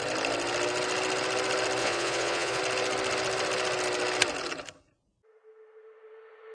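Film projector clatter: a steady, rapid mechanical rattle that stops about four and a half seconds in. A faint steady hum follows.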